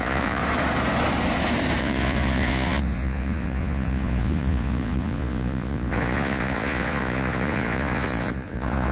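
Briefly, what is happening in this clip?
Heavy tipper trucks' diesel engines running, in several short takes that start and stop abruptly.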